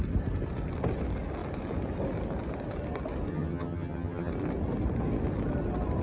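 Outdoor street ambience on a wet pavement: a steady low rumble with wind buffeting the phone's microphone, and a few faint ticks.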